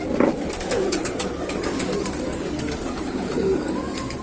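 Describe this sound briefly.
A flock of domestic pigeons in a loft cooing, short low coos overlapping one after another.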